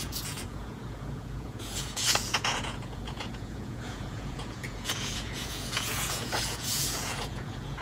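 Pages of a small colouring book with thin, flimsy paper being turned one after another: several faint paper rustles and swishes, each lasting under a second.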